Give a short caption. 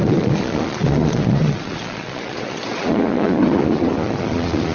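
Steady heavy rain.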